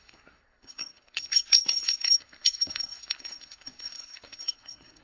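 Light metallic jingling and clinking: a quick run of small ringing clicks, busiest in the first half and thinning out toward the end.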